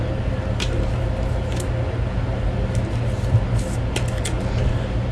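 Scattered faint clicks and plastic rustles as a trading card is handled and fitted into a rigid clear plastic card holder, over a steady low hum.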